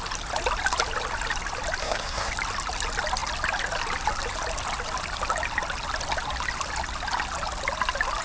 small streamlet near river Sventoji. recorded with a pair of omni mics and hydrophone